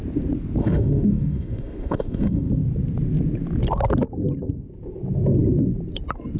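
Muffled underwater rumble and gurgle of water moving past a camera housing, with a few sharp knocks and scrapes about a half, two, three and a half and six seconds in.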